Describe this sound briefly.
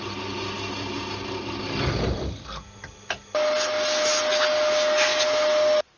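Drill press running and drilling mounting holes into the metal lathe carriage.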